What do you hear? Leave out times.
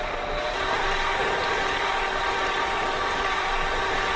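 FAZUA e-bike drive motor running on a test rig at 200 W assist, a steady hum with several whining tones.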